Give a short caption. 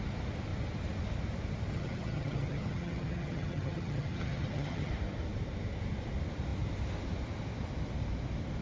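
Rough sea surf breaking and washing against a concrete tetrapod breakwater, mixed with wind buffeting the microphone as a steady low rumble.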